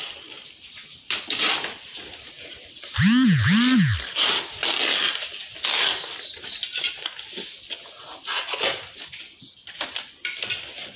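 Large banana leaves rustling and crinkling as they are picked up and laid down, with a few louder crackling bursts in the middle. Just before those, two short tones that each rise and fall.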